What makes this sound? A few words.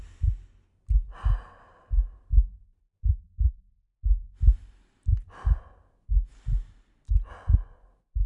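heartbeat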